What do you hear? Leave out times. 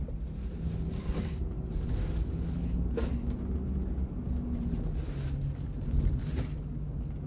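School bus engine and road noise heard from inside the moving bus.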